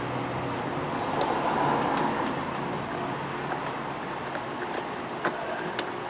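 Scattered light clicks and taps of a hand tool working the bottom fastener of a wiper motor cover, over steady background noise that swells louder for about a second, from about a second in.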